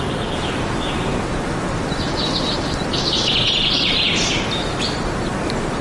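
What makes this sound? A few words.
bird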